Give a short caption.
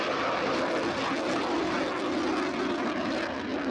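Military jet taking off, its engine noise loud and steady.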